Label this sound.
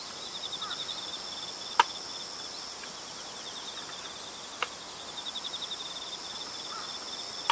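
insects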